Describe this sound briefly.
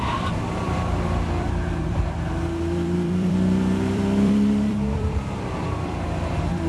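Porsche Boxster race car's flat-six engine heard from inside the cockpit.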